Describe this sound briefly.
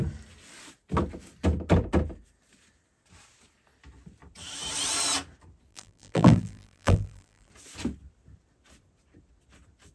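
Cordless drill/driver running in two short bursts, the first rising in pitch as it spins up, as the wooden table is fastened together, with sharp knocks of wood between and after. Later, softer rustling of a fabric tablecloth spread over the table, and light knocks as things are set on it.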